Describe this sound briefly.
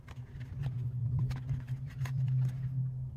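Paintbrush working thick acrylic gouache on a watercolor postcard.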